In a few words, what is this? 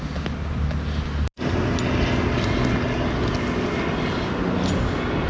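ambient noise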